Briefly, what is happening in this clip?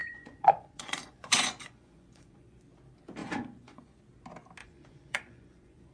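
Flat hand file rasping across a hollow 14kt gold bangle braced on a wooden bench pin.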